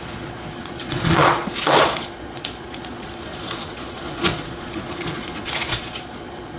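Knife cutting down through a chilled slab of scotcheroos, a hard chocolate-butterscotch topping over a crisped-rice base: two loud cuts about one and a half seconds in, half a second apart, then a few fainter ones.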